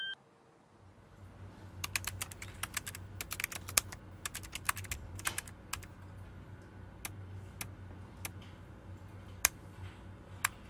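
Computer keyboard keys clicking: a quick irregular run of typing, then single key presses about a second apart as letters are deleted one by one, over a faint low hum.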